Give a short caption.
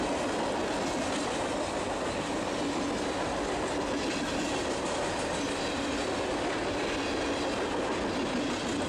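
CSX freight train of green trash-container flatcars rolling past close by: a steady rolling noise of steel wheels on the rails, with no break.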